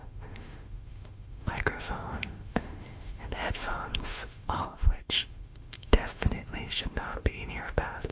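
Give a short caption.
A man whispering close to the microphone in soft breathy phrases with short pauses, and a few sharp clicks between them.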